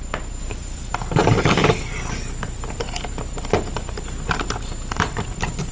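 Plastic Littlest Pet Shop toys handled and moved on a hard tabletop: scattered light clicks and knocks, two sharper taps in the second half, and a short rubbing scrape about a second in.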